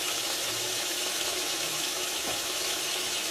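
Steady sizzling hiss of onions and potatoes frying on the bottom of an Afghan kazan on the stove.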